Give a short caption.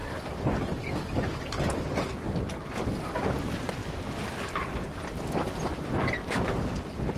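Steady rushing wind and water noise with many small clicks and knocks scattered through it, like the ambient sound aboard a boat.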